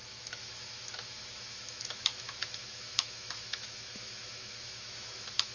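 Sparse, faint, irregular clicks from a computer keyboard and mouse being used, over a steady low hum.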